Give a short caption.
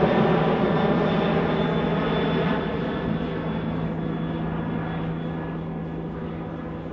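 Jet airliner passing overhead.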